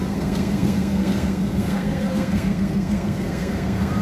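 Diesel locomotive hauling passenger coaches past close by, its engine running with a steady low drone over the rumble of the moving train.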